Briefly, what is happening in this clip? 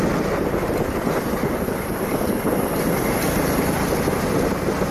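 Motorcycle engine running steadily on the move, with wind rushing over the microphone.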